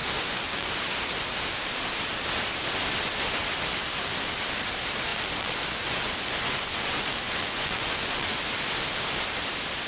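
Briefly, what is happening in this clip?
Loud, steady static-like hiss that holds unchanged throughout, with no distinct knocks or tones in it.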